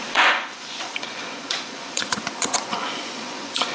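One sharp click about a third of a second in, then a few lighter clicks and taps near the middle and end, over a faint steady room hiss.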